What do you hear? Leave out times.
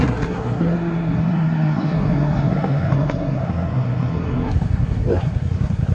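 Yamaha FZ-07 parallel-twin motorcycle engine running under way, its pitch rising as it accelerates.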